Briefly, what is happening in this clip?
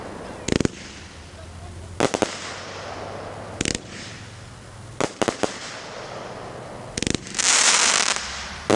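Consumer aerial fireworks cake firing: a string of sharp bangs as shots break overhead, irregularly spaced and sometimes in quick pairs.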